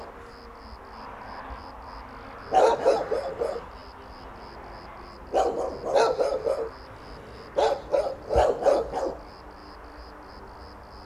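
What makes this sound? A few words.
dog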